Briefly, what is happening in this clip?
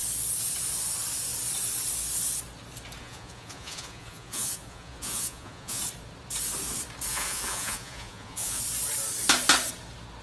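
Airless paint sprayer gun spraying paint.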